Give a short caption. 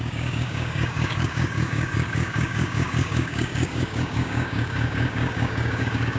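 Kawasaki Ninja ZX-10R inline-four idling steadily through a Yoshimura R-11 exhaust, with an even pulsing beat.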